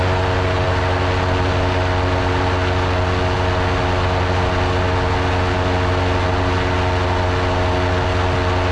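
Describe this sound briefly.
Airtime Aircraft Cygnet ultralight's engine and propeller running steadily at cruise power in level flight, an even, unchanging drone with a rush of air over the microphone.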